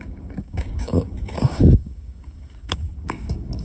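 Scissors cutting through a thin cardboard packaging card: a series of soft snips and crunches, with a couple of louder knocks in the first two seconds and a sharp click about three seconds in.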